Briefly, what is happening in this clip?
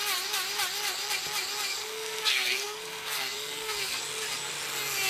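Angle grinder with a trimming disc grinding horn from a bull's hoof, removing loose horn around a crack in the outer wall. The motor's whine dips and recovers again and again as the disc bites into the hoof, over a steady gritty rasp.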